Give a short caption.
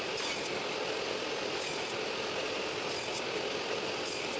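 Benchtop table saw running and crosscutting small wooden strips pushed through on a sled.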